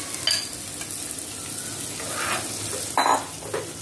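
Egg and cabbage frying in a hot pan with a steady sizzle, while a spatula stirs and scrapes through the mixture. The spatula knocks against the pan twice, lightly about half a second in and louder just after three seconds.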